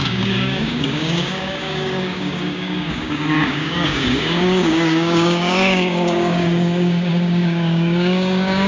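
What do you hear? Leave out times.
Rally car engine held at high revs through long slides, the revs dropping and climbing back a few times, with tyres squealing.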